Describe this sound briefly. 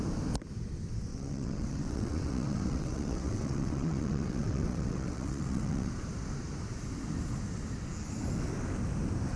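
Steady rush of fast whitewater below a dam spillway, mixed with wind buffeting the microphone.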